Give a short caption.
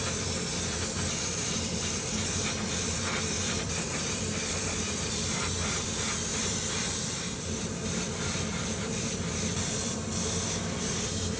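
Gravity-feed airbrush spraying paint: a steady hiss of compressed air, with a steady low hum underneath.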